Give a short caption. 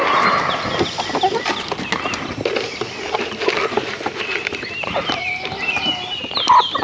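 Backyard chickens clucking and making short calls as a flock, mixed with many short clicks.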